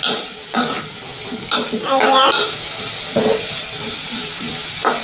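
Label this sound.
stirring pot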